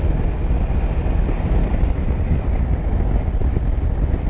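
Steady wind rush on the microphone of a Yamaha Tracer 9 GT motorcycle at road speed, with the bike's three-cylinder engine and tyre noise running beneath it.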